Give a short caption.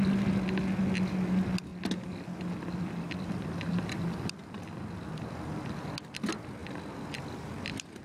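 A bicycle rolling along a street.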